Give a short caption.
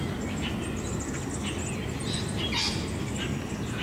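Wild birds calling: many short chirps and sharp whistled notes, scattered irregularly and now and then several together, over a faint steady background hiss.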